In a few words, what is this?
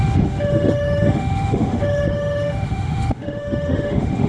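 level crossing alarm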